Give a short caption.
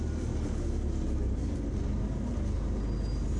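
Scania OmniCity single-deck bus heard from inside the passenger saloon.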